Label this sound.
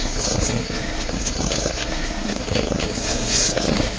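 cat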